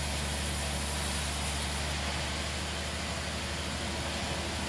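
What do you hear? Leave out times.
Large sawmill band saw running steadily with a low, even motor hum as its blade saws through a log.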